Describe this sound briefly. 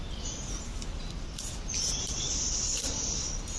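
Scattered clicks and rustles of hands handling rubber bands and a bent green branch over dry leaf litter, with birds chirping now and then.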